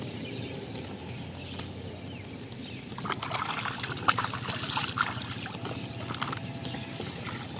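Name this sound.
water splashing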